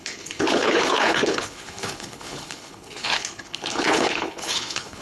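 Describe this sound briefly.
Handfuls of orchid bark poured into a cut-down plastic bottle used as a pot, in three noisy bursts.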